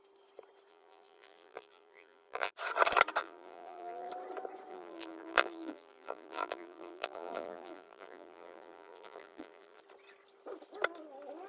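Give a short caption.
Hand tools and small metal gun parts worked at a bench.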